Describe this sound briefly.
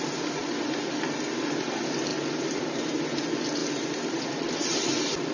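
Chana dal vadas deep-frying in hot oil in a steel kadai: a steady sizzle of bubbling oil.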